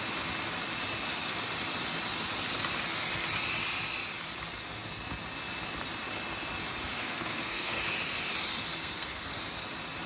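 Dryer vent cleaning air equipment running with a steady, loud rush of air through the vent duct. The air forces lint out of the wall opening, with slight swells partway through.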